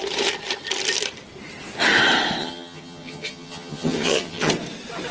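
Light clinks of glass and metal from a champagne bottle and ice bucket being handled, several separate sharp clinks.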